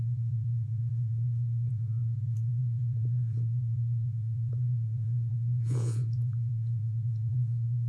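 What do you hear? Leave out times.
A steady low hum, with a few sniffs from a runny nose.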